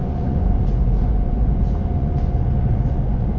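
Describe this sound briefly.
SRT Red Line electric commuter train running: a steady low rumble and hum, with a faint thin tone that fades in and out.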